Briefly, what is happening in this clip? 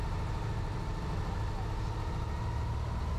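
Car driving along: a steady, loud low rumble of engine and road noise.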